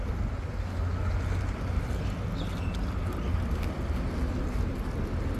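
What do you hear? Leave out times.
Steady low rumble of wind buffeting a phone's microphone outdoors on a street, with a few faint ticks, likely footsteps on asphalt, scattered through it.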